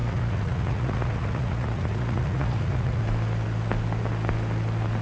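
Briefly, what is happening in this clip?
Steady low hum and hiss of an old film soundtrack.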